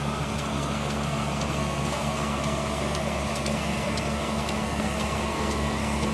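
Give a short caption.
John Deere 6330 tractor's diesel engine running steadily under load while it pulls a Lely Welger RP 245 round baler baling haylage.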